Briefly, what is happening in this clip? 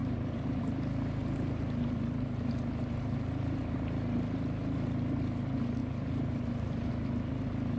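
Outboard motor running steadily while pushing an inflatable boat along a calm river, a constant low hum.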